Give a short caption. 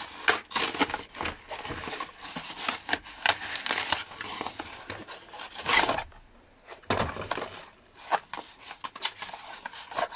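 Cardboard postal box being torn open by hand: ripping and scraping of cardboard flaps.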